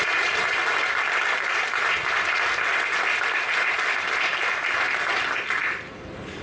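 Audience applauding, with the clapping dying away about five and a half seconds in.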